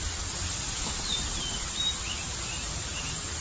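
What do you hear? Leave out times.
Rural field ambience.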